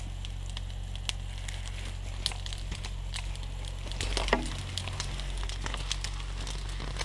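Rustling and crackling of potato plant leaves and stems brushing together, with scattered small clicks and a slightly louder rustle about four and a half seconds in, over a low steady hum.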